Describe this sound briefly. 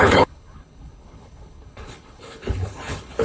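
Hazel poles and a stick chair frame knocking and clattering together as they are handled.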